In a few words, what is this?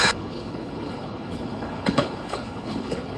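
drill mixer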